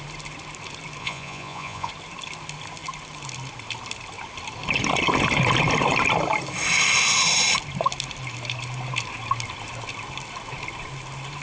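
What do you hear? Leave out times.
Scuba diver breathing through a regulator underwater.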